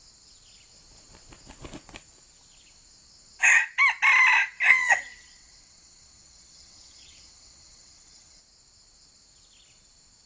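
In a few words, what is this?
junglefowl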